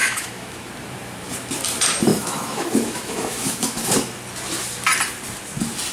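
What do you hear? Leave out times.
Clear plastic packaging crinkling and metal machine parts clinking and knocking as the steel rail pieces and bar of a fabric-cutting machine set are handled and laid down.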